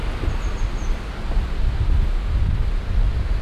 Cuenca, Cuenca, España - #SoundwalkingCuenca 2015-11-27 Crossing a wooden bridge over the Júcar river, Cuenca, Spain
Soundwalking - crossing a wooden bridge over the river Júcar, Cuenca, Spain.
Ludh binaural microphones -> Sony PCM-D100
27 November 2015